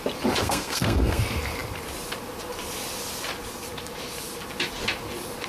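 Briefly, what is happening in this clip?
Handling noise.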